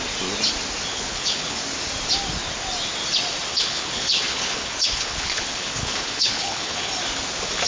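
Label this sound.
bird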